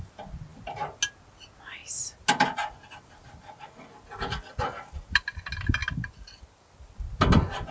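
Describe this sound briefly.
Metal spatula scraping and clinking on a gas grill's grate as grilled trout fillets are lifted off onto a plate: scattered irregular clicks and knocks.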